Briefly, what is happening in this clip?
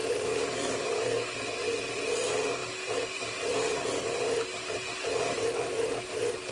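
Electric hand mixer running steadily, its beaters churning softened butter into a thick cookie batter in a glass bowl, with a constant motor whine under a rough, pulsing scrape.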